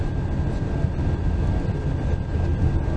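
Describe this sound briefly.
Bus cabin noise while cruising on the interstate: a steady low rumble of engine and tyres, with a thin steady whine above it.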